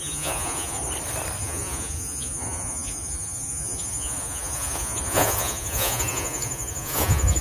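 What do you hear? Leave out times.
Insects chirring steadily at a high pitch.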